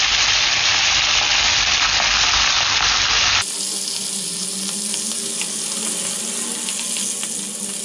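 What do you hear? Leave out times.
Pre-boiled chicken pieces frying in hot oil in a wok, a steady sizzle with occasional clicks of a metal spatula turning the pieces.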